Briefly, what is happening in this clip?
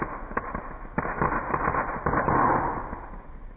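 Wood fire crackling, with dense irregular snaps and a few louder pops as embers burst and throw sparks.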